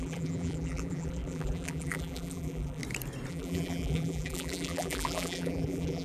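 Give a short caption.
Water lapping and dribbling at a rocky shoreline, with small clicks from handling and a steady low hum underneath.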